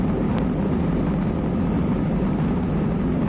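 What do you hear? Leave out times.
Jet airliner engines at takeoff thrust as heard inside the cabin: a loud, steady, deep roar through the takeoff roll and liftoff.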